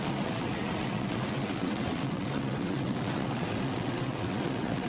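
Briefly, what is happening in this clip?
Steady, loud rushing noise with a low hum underneath, from a smelter ladle pouring molten material into a pit amid plant machinery.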